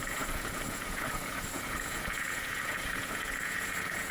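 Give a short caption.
Mountain bike rolling over a dirt trail: steady tyre and rattle noise, broken by occasional knocks from bumps.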